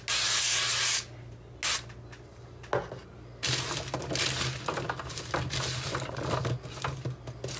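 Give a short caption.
Chef's knife chopping potatoes and carrots on a plastic cutting board: sharp taps of the blade striking the board at an uneven pace.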